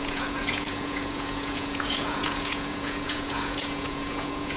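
Toddler's mouth sounds while she eats and sucks food off her fingers: scattered small wet smacks and clicks at an irregular pace.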